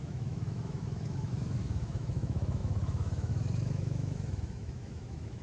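A low, pulsing motor-vehicle engine rumble, growing louder from about a second in and easing off near the end, like a vehicle passing by.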